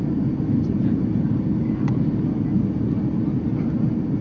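Steady low roar of a Boeing 757-200 airliner heard from inside the passenger cabin: engine and airflow noise at an even level, with a faint tick about two seconds in.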